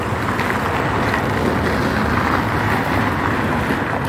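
Steady outdoor ambience: an even, low rushing noise with no distinct events, made of wind on the phone's microphone and street traffic.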